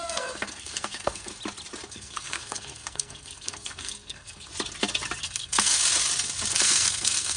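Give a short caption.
Ducklings pecking and scrabbling in an aluminium basin, many small clicks of beaks and feet on the metal, with faint high peeps.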